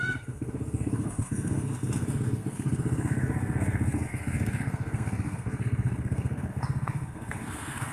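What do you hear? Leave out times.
An engine running close by with a fast, even pulse.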